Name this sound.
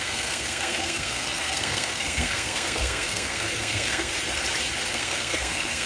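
washing machine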